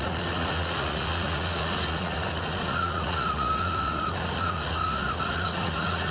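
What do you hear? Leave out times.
Race car engines running hard as a field of dirt-track cars laps the oval: a steady, loud engine din.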